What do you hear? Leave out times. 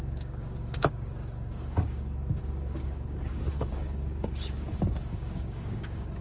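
Steady low engine hum, with scattered knocks and clicks as padded bed cushions on wooden frames are lifted and folded down.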